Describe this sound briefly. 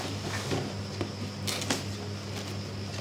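Cardboard box being handled and opened: scattered scrapes, taps and rustles of cardboard.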